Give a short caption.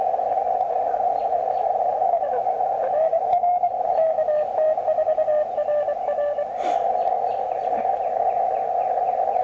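Elecraft KX2 transceiver receiving on its speaker: band hiss with whistling tones sliding past as the dial is tuned.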